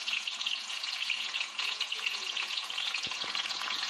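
Battered fish pieces deep-frying in hot oil in a kadai: a steady crackling sizzle. A single soft knock comes about three seconds in.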